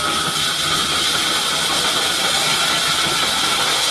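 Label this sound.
band saw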